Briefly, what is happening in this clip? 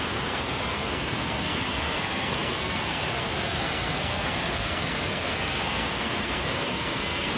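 Steady, even rush of a small waterfall pouring over a concrete weir.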